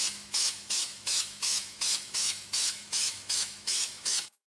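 Aerosol can of Krylon flat black spray paint sprayed in a rapid series of short hissing bursts, about a dozen in four and a half seconds, cutting off suddenly near the end.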